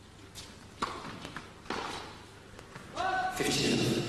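Tennis ball struck by rackets: a sharp hit about a second in and another just under a second later, echoing in an indoor arena. Near the end a loud shouted call rings out, the loudest sound here.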